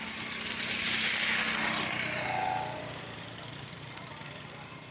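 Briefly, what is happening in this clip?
Sendaren kite hummer with a mica ribbon droning steadily on a 2.5-metre kite high overhead, with a couple of brief higher-pitched swells.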